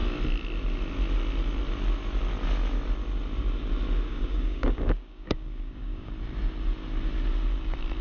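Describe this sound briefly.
Small 125 cc motorcycle engine running under way, with wind rumbling on the helmet-mounted microphone.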